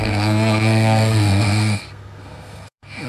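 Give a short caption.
A sleeping puppy snoring loudly.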